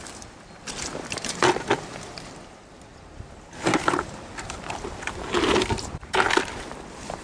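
Clam shells clicking and clattering against each other and the pebbles in three short bursts as clams are handled over a plastic bucket of clams.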